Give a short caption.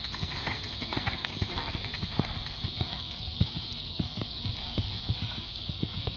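Hoofbeats of an off-track Thoroughbred cantering on a sandy gravel arena: a run of dull, irregular thuds from the hooves striking the footing.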